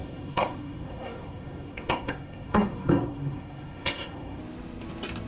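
Kitchen utensils clacking against pans while ground beef cooks and ripe plantains fry in oil. A wooden spatula stirs the meat and a fork turns the plantains, giving about seven sharp knocks spread unevenly over a steady frying sizzle.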